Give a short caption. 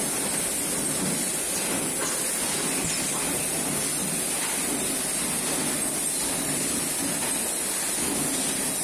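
Bottle filling line running in a factory: a steady machine din under a constant high hiss, with scattered light clicks.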